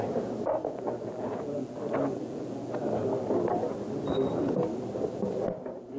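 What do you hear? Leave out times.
Indistinct low talking in a large room, with scattered sharp knocks and clicks.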